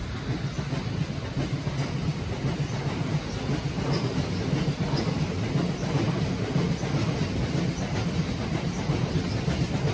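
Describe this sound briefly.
Freight train wagons rolling past close below, their wheels clattering over the rail joints in a loud, continuous rumble.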